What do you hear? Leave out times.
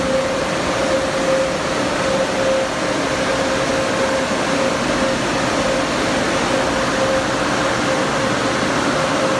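D&S Super 5000 car wash's overhead dryer blowers running: a loud, steady rush of air with a constant whine.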